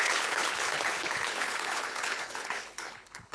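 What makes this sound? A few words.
audience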